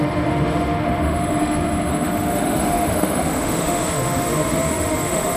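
RX-10L lab vacuum homogenizer mixer running with a steady mechanical hum and drone while its electric lifting system raises the lid and scraper agitator out of the main vessel. A faint high whine shifts in pitch a few times.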